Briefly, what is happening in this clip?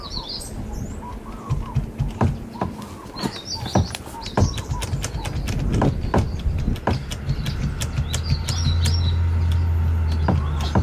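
Birds chirping, with about a dozen sharp, irregular clicks and knocks from hand work under the back of the car.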